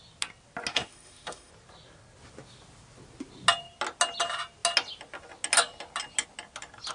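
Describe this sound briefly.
Ratchet of a click-type torque wrench clicking in quick runs as an engine mounting bolt is tightened toward its 48 N·m setting.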